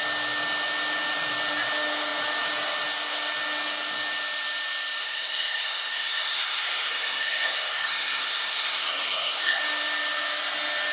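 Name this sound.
CNC router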